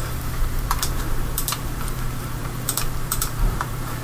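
A handful of light, sharp clicks from computer input, some in quick pairs, scattered over a few seconds above a steady low electrical hum.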